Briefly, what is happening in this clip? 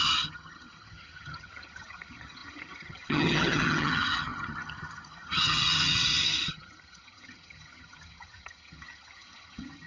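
Scuba diver breathing through a regulator underwater, slow and regular, about three breaths. Each breath is a rumbling gush of exhaled bubbles.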